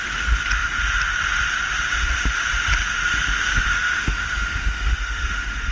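Snowboard sliding down a packed-snow trail: a steady hiss of the base and edges running over the snow, with wind rumbling on the camera microphone.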